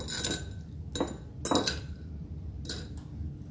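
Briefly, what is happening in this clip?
Egg shells tapped and cracked against the rim of a small glass bowl: a handful of sharp clicks and clinks.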